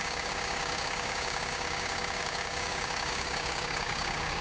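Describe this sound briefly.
Rear-mounted diesel engine of a highway coach bus idling with the engine compartment open.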